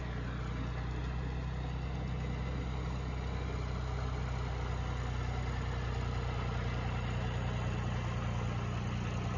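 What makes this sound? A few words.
tractor engine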